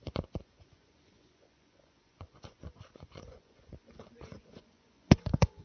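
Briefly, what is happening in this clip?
Fingers scratching and tapping on a Røde microphone and on the body of the iPhone it is plugged into, as a test for handling noise: scattered soft scrapes and clicks.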